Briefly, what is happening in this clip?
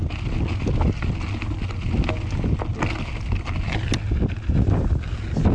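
Wind buffeting the microphone of a bike-mounted camera as a drop-bar mountain bike rides over gravel: a heavy low rumble shot through with many small clicks and rattles from the tyres and bike.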